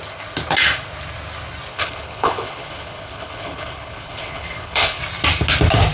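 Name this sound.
spoon stirring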